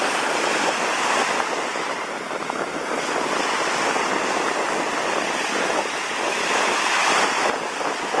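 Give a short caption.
Small waves breaking at the shoreline and washing up the sand.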